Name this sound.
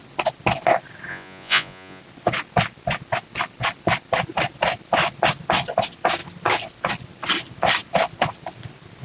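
stenciling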